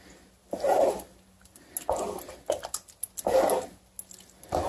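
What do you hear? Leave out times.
Wooden spoon stirring a thick ground-meat and tomato sauce in a skillet.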